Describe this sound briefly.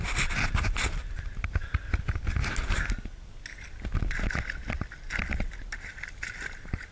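Cold lake water sloshing and splashing around a person wading in, with sharp knocks and rubbing from handling the action camera.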